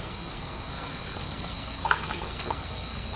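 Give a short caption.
Hands groping and splashing in shallow muddy water.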